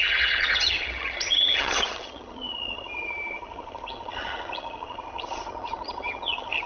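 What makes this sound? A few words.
bird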